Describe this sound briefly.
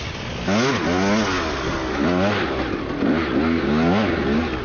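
Dirt bike engine revving up and easing off again and again as it is ridden over rough trail, with a few sharp knocks and rattles from the bike.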